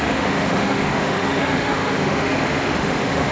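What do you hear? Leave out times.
Factory production-line machinery running: a steady mechanical hum and hiss.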